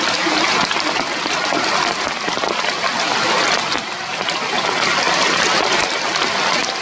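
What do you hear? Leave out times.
Steady rain falling, with many sharp individual drop hits throughout.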